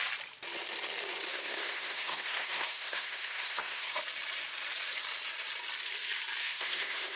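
Water rushing out of a tipped bucket, then, after a short dip about half a second in, a steady stream from a garden tap splashing into a metal bowl of amaranth greens as they are rinsed.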